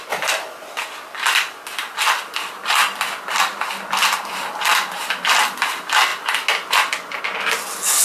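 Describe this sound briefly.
Disposable plastic pepper grinder being twisted back and forth by hand, grinding black peppercorns.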